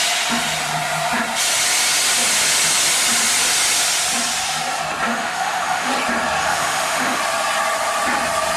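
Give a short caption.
LNER A4 Pacific steam locomotive No. 60009 getting under way slowly.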